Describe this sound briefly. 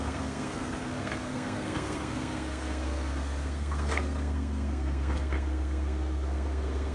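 Caterpillar crawler excavator's diesel engine running steadily as it digs, a deep continuous hum, with a few sharp knocks in between.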